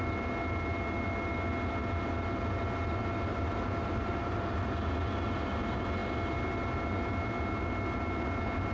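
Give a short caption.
Helicopter in flight, heard from on board: a steady engine and rotor roar with a constant high whine laid over it, unchanging throughout.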